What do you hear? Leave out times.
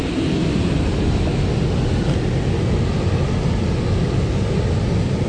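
Steady, loud low rushing noise of fast water below a dam spillway, with wind on the microphone, holding even and unbroken throughout.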